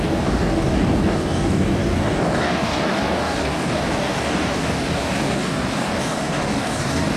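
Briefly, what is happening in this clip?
Automatic rollover car wash heard from inside the car: rotating brushes scrubbing over the windscreen and body over a steady drone of the machine and water.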